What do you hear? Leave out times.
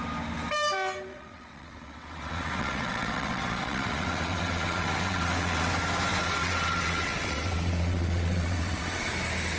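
Diesel multiple unit's engines running with a loud, low, steady hum as the train comes into and along the platform.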